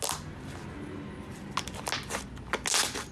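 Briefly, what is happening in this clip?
Thick, creamy clay slime being kneaded and pressed by hand, giving several sharp pops and crackles as air pockets squeeze out. The pops come at irregular intervals.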